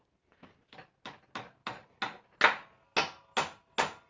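A hammer driving nails into a wooden 4x6 post: a steady run of blows, about three a second, starting as light taps and growing into hard, ringing strikes.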